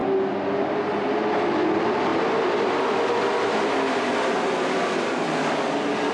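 Engines of a pack of dirt-track race trucks running hard as they lap and pass by, a loud steady engine sound with a wavering pitch.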